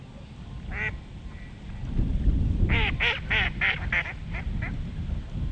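A duck quacking: one quack about a second in, then a run of about eight quacks that fade away, over a low rumble of wind on the microphone.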